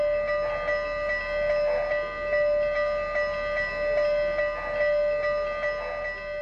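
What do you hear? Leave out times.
Model N&W J-class 4-8-4 steam locomotive's onboard sound system: rapid steam chuffing while it runs, two brief squealing glides as it slows.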